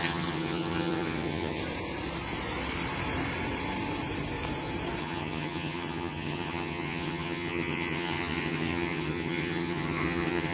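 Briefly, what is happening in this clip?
Street traffic, with small motor scooters and motorbikes riding past close by.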